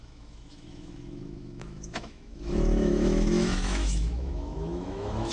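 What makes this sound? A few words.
motorcycle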